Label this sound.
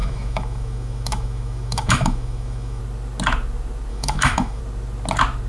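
computer mouse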